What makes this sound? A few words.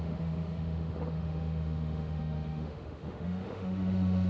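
truck engine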